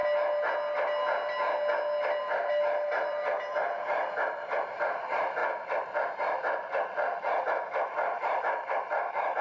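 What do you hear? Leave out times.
MTH Premier Great Northern S-2 4-8-4 O-gauge model steam locomotive's onboard sound system running: a steady rhythmic chuffing.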